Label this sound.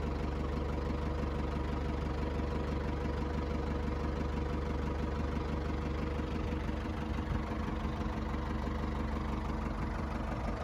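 tractor engine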